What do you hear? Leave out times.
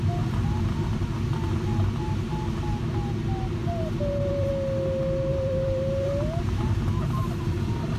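A glider variometer's audio tone over the steady rush of air past the cockpit of a LAK17a sailplane.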